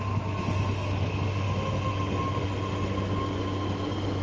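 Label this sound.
train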